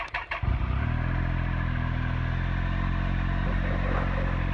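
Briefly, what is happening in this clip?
2001 Triumph Speed Triple 955i's fuel-injected 955 cc three-cylinder engine cold-starting after sitting overnight.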